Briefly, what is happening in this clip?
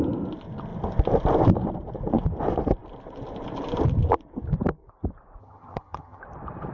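Underwater bubbling and gurgling from a scuba diver's exhaled air rising from the regulator, coming in irregular bursts.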